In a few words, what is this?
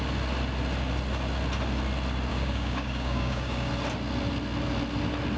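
diesel engine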